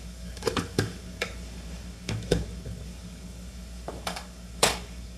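Kitchen utensils and containers being handled: a scatter of sharp clicks and light knocks, about nine in all, the loudest about four and a half seconds in, over a low steady hum.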